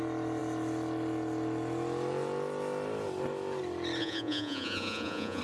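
Turbocharged Ford Mustang GT's 5.0 V8 held at high revs during a burnout, the engine note wavering with a brief dip partway through. A high tire squeal from the spinning rear tires joins about three and a half seconds in.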